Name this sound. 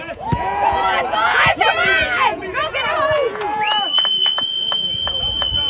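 referee whistle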